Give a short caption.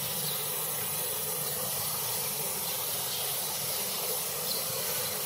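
Steady faint hiss, even throughout, with no distinct calls or bites standing out.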